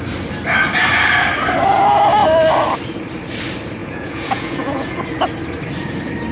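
A rooster crowing once, starting about half a second in and lasting about two seconds, ending on a held note that lifts at the very end.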